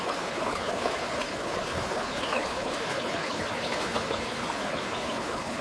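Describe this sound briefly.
Lake water lapping and splashing.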